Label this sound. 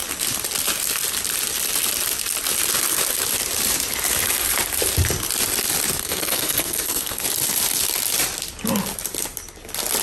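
packaging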